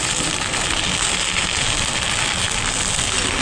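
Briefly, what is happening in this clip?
Food frying and sizzling in a hot pan, a steady hiss with scattered small crackles.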